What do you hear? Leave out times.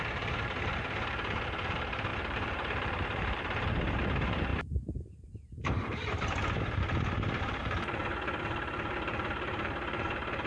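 Massey Ferguson 246 DynaTrack tractor's three-cylinder diesel engine running steadily.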